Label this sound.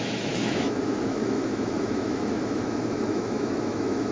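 noise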